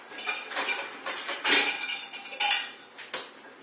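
Dishes and cutlery being handled at a kitchen counter: a run of clinks and clatters, with the two loudest knocks a little before and just after the middle.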